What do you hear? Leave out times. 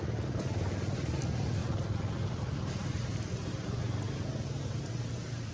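A steady low motor rumble with a hiss over it, holding constant throughout.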